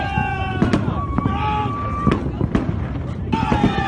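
Aerial fireworks bursting overhead: a string of sharp bangs, about seven in four seconds, irregularly spaced.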